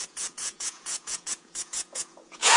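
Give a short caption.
Aerosol spray can of Plasti Dip being shaken, its mixing ball rattling in quick even clicks made faster by triple-speed playback.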